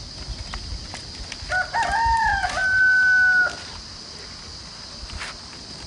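A rooster crowing once, about two seconds long, starting about one and a half seconds in: a short rising opening, then a long held note that cuts off.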